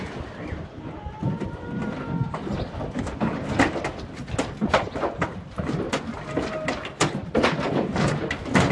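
Cattle hooves clattering and knocking irregularly on the metal floor and stepped ramp of a livestock truck as the cows step down, several sharp knocks a second. A couple of brief high-pitched calls are heard, one about one and a half seconds in and one near the end.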